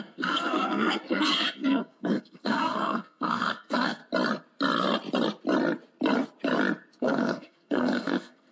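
Wild boar mating call: a steady run of short, rough grunts, about two a second, the kind of call played to lure boars during the mating season.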